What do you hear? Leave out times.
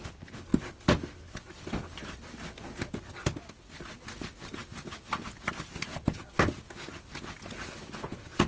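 Soft semolina yeast dough kneaded by hand on a granite countertop: faint irregular squishing and pressing, with a few sharper slaps as the dough is pushed down and turned.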